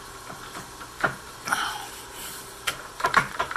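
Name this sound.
lathe gear lever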